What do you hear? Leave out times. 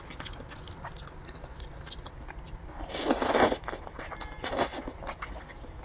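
Close-up eating sounds: a person chewing thick noodles with crunchy bites and wet mouth clicks.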